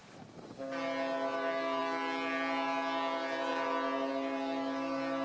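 A ship's horn sounds one long, steady blast, starting suddenly about half a second in and lasting nearly five seconds, over wind and surf noise.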